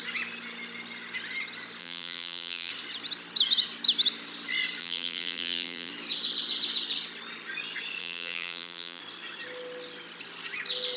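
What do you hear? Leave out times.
Songbirds singing in the surrounding trees.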